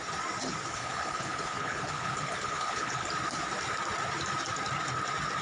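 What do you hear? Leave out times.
Battered banana pieces deep-frying in a wok of hot oil.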